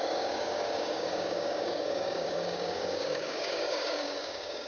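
DeWalt abrasive chop saw running, its cut-off wheel cutting through a 4-inch CPVC pipe; the noise eases a little near the end as the cut finishes.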